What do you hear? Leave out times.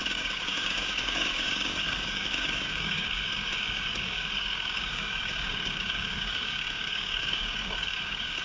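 KTM 300 EXC two-stroke single-cylinder dirt bike engine running steadily as the bike is ridden.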